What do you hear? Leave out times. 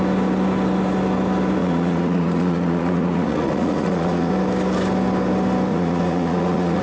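Amphibex AE400E amphibious excavator running its hydraulic rotary rock grinder against rock and rubble at the waterline: a steady, loud machine drone with a strong low hum.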